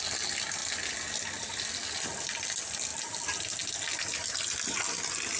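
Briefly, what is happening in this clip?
Dirty backwash water pouring steadily from a sand filter's discharge hose and splashing onto the ground, as a long-unwashed filter is flushed out.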